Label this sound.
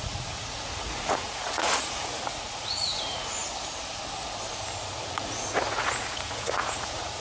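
outdoor ambience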